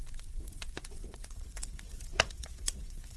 village furnace crackle firewood
In a clay stove in the village